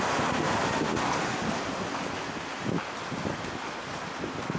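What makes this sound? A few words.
street ambience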